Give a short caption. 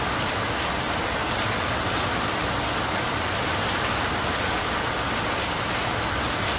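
Steady rain falling on leafy trees and running off a roof edge: a dense, even patter that holds unchanged throughout.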